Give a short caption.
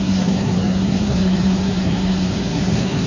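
Bus's diesel engine running steadily at road speed, heard from inside the driver's cabin along with road noise.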